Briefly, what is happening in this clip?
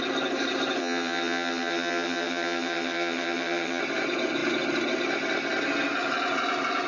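Tamiya Tiger I full-option RC tank's sound unit playing a steady simulated tank engine through its onboard speaker while the model drives and turns.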